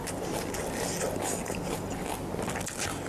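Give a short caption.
Close-miked crunching and chewing of crisp fresh lettuce leaves and spicy green papaya salad.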